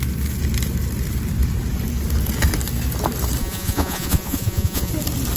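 A thick pork neck steak sizzling on a wire grill over burning charcoal, with flames flaring and the fire crackling in scattered small pops over a steady hiss.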